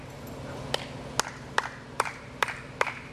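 Hands clapping in a steady rhythm, about two to three sharp claps a second.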